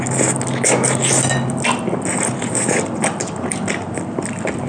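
Close-miked eating of spicy black bean instant noodles: slurping and chewing the noodles, a string of small wet clicks and smacks from the mouth.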